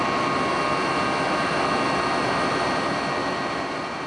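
Steady aircraft engine noise, a constant rush with a high whine over it, as heard on board the aircraft filming from the air; it eases slightly near the end.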